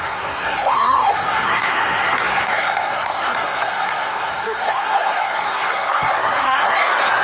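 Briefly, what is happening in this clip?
Football stadium crowd cheering during kickoff returns.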